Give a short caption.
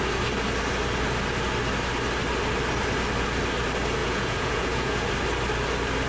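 Steady background hiss with a faint low hum, unchanging throughout; no distinct handling sounds stand out.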